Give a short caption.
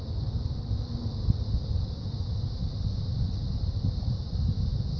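Steady low wind rumble on the microphone.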